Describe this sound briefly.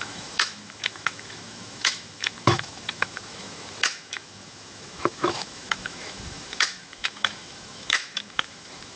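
Crosman 1377 multi-pump pellet pistol being worked and fired.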